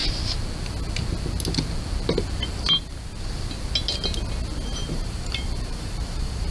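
Plastic spinning-reel spool knocking and clinking against a glass jar of water as it is lifted out. There are several light knocks, with one sharp ringing clink about two and a half seconds in.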